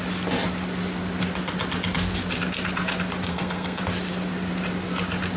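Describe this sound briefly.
Felting needle stabbing into wool on a pipe-cleaner figure over a foam pad: faint, quick clicks in irregular runs.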